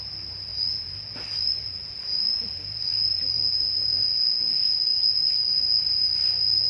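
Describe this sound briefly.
Insects singing: one steady, high-pitched drone.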